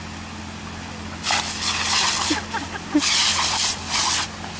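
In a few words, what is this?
water spray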